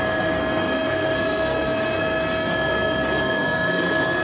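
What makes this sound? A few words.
helicopter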